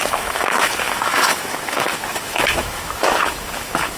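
A hiker's footsteps on a rocky dirt trail, six crunching steps at an even walking pace, about two-thirds of a second apart.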